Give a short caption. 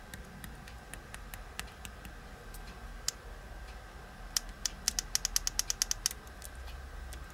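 Small push-buttons on a Geekvape Aegis T200 vape mod being clicked: scattered single clicks.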